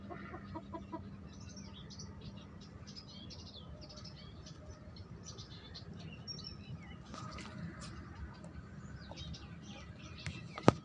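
Small birds chirping faintly and continuously, many short high chirps. There are a few light ticks, and one sharp click near the end.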